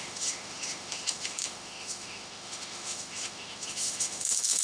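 Handling of a rotisserie motor's coiled rubber power cord and plastic plug: a few faint clicks, then a short burst of crackling and rustling near the end.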